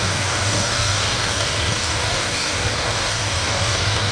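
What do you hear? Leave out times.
Artificial rain system spraying water over insulators in a high-voltage test lab: a steady, even hiss over a constant low hum.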